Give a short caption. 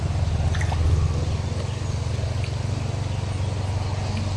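Low, steady rumble of wind buffeting the microphone.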